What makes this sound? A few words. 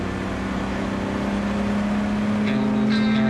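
car engine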